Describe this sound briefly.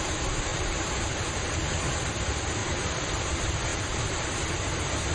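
Waterfall and rocky cascades.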